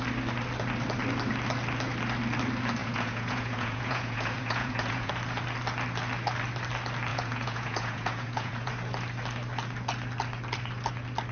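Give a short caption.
Audience applauding.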